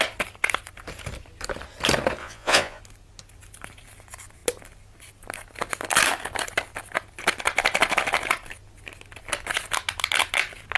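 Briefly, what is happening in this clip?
Plastic Kinder Joy egg shells clicking and knocking as they are handled, with several stretches of crinkling and tearing as the foil seal is peeled off an egg half.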